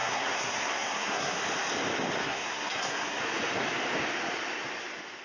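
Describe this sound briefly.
Twin-engine jet airliner's engines running at takeoff thrust as it lifts off and climbs away: a steady, loud roar with some wind rumble on the microphone.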